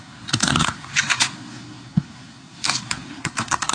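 Computer keyboard keys being pressed: a few short groups of clicks with pauses between them, then a quicker run of keystrokes near the end as a short terminal command is typed.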